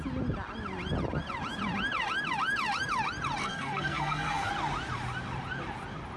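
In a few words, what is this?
siren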